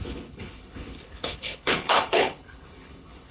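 A few light taps, then three sharp knocks in quick succession about one and a half seconds in.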